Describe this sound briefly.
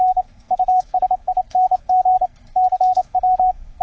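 Morse code sidetone from the CW Maestro DOS keyboard keyer.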